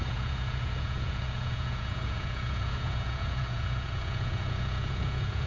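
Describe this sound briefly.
Motorcycle engine running steadily while being ridden, with a constant low rumble and little change in speed.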